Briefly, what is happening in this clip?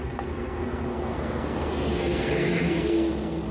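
Road traffic: vehicle engines running steadily, with four vehicles passing.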